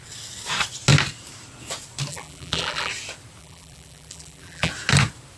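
Two sharp knocks about four seconds apart, with soft rustling and scraping between: a hot glue gun being handled and set down on a craft table.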